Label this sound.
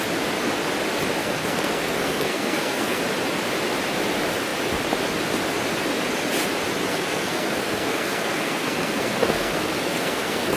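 stream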